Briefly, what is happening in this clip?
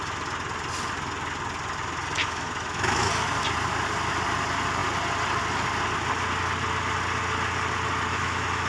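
Diesel engine of heavy equipment idling steadily.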